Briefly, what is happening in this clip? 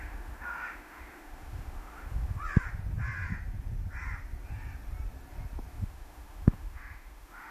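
Crows cawing, many short calls one after another, over a low rumble, with a few sharp knocks.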